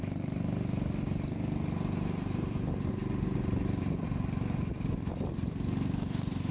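Small motorbike engine running steadily at riding speed, with a steady rushing noise of wind and tyres on a wet road.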